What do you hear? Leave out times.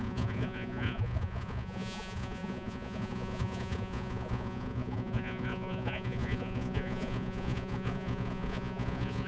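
Race car engine heard inside its caged cabin while being driven on the ice. Its pitch climbs under throttle and drops back several times as the driver lifts and shifts.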